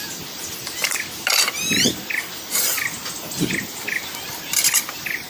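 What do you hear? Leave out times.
Hand work on timber: a few sharp taps and knocks of a steel try square, pencil and tape measure against wooden boards.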